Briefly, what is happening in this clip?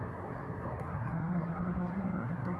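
Steady outdoor city traffic noise.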